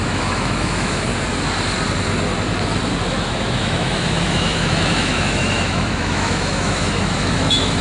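Steady low rumble of diesel bus engines idling, over a constant hiss of background noise.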